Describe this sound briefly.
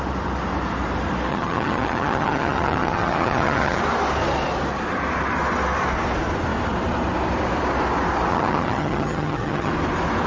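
Diesel trains running on the mainline, their engines and wheels making a steady noise that swells and eases several times.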